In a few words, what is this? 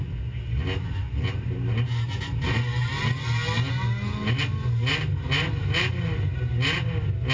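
car engine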